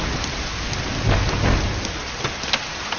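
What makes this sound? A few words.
thunderstorm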